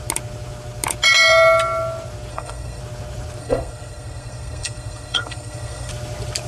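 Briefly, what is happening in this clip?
Eating-utensil sounds: a spoon clicking against the dishes several times.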